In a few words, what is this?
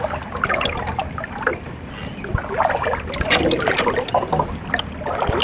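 canoe paddle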